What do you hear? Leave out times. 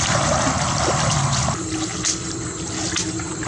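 Muddy pond water sloshing, splashing and trickling as a person wades through it and lifts and dips a basket fishing trap, with sharp splashes now and then.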